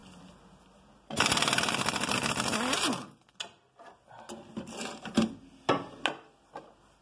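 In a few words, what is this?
impact wrench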